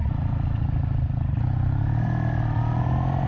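Kawasaki W800's air-cooled parallel-twin engine pulling away from a standstill, its beat coming through plainly at first, then the engine note rising steadily as the bike accelerates through the second half.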